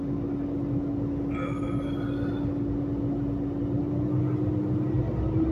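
Semi truck's diesel engine running as heard inside the cab while the truck pulls away slowly: a low, steady drone with one held tone that climbs a little in pitch near the end. A brief higher tone sounds about one and a half seconds in.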